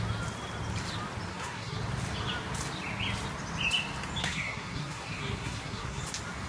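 Footsteps of a person walking on a concrete path at a steady pace, with a few short bird chirps and a steady low rumble underneath.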